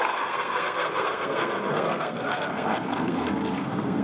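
F/A-18 Hornet's twin jet engines in afterburner as the jet flies past: a loud, steady jet noise that wavers slightly.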